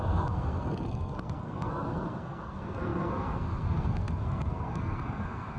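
Gusty storm wind buffeting the microphone in a heavy, uneven rumble, over the steady rush of surf breaking on the rocks.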